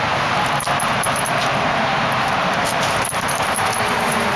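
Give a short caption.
Steady rush of interstate highway traffic, with light metallic jingling and clinking of a dog's collar tags and leash clip as the dog moves about.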